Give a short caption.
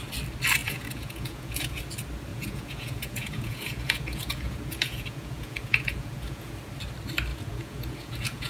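Paper folding by hand: small origami paper cubes being creased, pressed and fitted together, giving scattered crinkles and small clicks of paper.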